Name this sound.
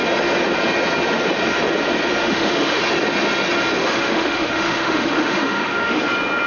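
crossing bell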